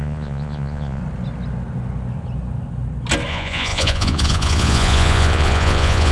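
Piper Cherokee Six's six-cylinder Lycoming engine being started: a low rumble as it turns over, then it catches about three seconds in and runs up loud and steady.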